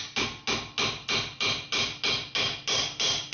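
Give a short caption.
A hammer pounding a new, tight-fitting latch pin into the quick-attach coupler of a New Holland L175 skid loader.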